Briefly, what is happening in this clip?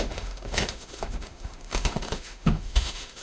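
Cardboard trading-card box being torn open and its foil-wrapped packs handled.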